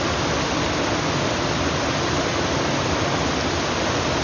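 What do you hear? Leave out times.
Water pouring steadily over a small two-tiered river waterfall and churning in the pool below, an even, unbroken rush of water.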